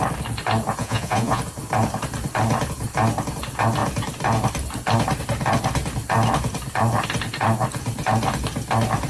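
Wooden spinning wheel being treadled: a soft rhythmic knock about one and a half times a second as the wheel turns.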